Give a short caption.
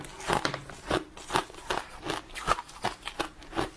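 Close-miked biting and chewing of coloured foam ice: a rapid, steady run of crisp crunches as the frozen block is bitten and crushed between the teeth.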